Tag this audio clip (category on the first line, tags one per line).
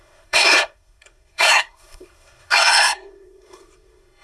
Sound effects > Objects / House appliances
bowed
violin
strings
fiddle